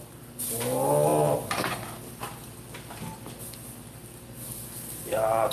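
Drawn-out wordless 'ooh' exclamations at the start and again about half a second in, then faint sizzling of thick hanwoo tenderloin steaks just laid on a hot tabletop grill.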